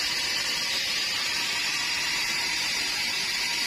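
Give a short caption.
Band sawmill running steadily with no cut under way, its blade spinning free with an even hiss and a faint steady hum.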